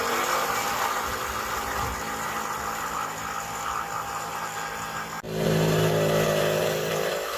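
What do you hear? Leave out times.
Electric jigsaw running and cutting through a wooden board.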